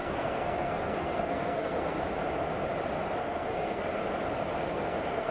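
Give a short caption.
Vagonmash 81-series metro train running, heard from inside the passenger car.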